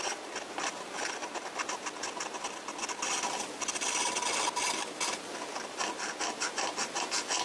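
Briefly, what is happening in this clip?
Pocket-knife blade hand-scraping the bore of a tapered bronze lathe spindle bearing in short strokes, taking down a high spot shown by the marking paint.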